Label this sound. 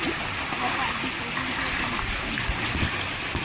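insects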